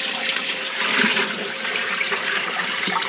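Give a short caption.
Bucket of water being poured into the tub of an antique Automatic Electric Washer Co. washing machine, splashing onto the rags inside.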